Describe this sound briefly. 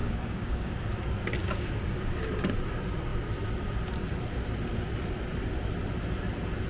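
Furnace air handler blower running steadily with a low rumble, pushing air against very high static pressure in the ductwork. A few light clicks and taps come as a static pressure probe is handled at the sheet-metal supply duct.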